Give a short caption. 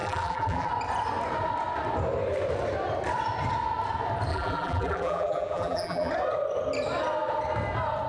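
A basketball being dribbled and bounced on a hardwood gym floor during play, with many voices from players and spectators echoing in the large gym.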